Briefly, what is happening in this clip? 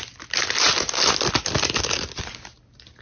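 Foil trading-card pack wrapper of a 2017-18 Upper Deck Series 1 hockey pack being torn open and crinkled by hand.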